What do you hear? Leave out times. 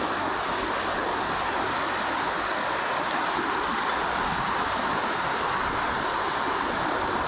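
Rushing water of a shallow, rocky trout brook running close by, a steady unbroken hiss of current.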